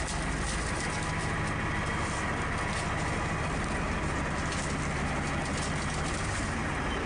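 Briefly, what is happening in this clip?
Tow truck's engine running steadily as the truck backs its wheel-lift in under the old truck's front bumper, with the engine note shifting a few times.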